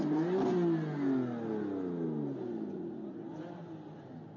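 BMW M4 convertible's twin-turbo straight-six revving hard as the car pulls away, then the engine note falls steadily and fades over the next few seconds.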